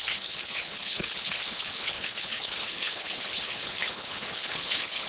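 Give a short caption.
Steady rainfall: an even, high hiss of countless drops with faint ticks of single drops through it, unchanging throughout.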